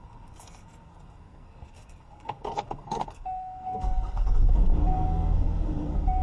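Keys rattling and clicking in the ignition, then the 2013 Chevrolet Impala's 3.6-litre V6 cranks and starts about four seconds in, flaring briefly before settling into a steady idle. Dashboard warning chimes beep at regular intervals, about once a second, alongside it.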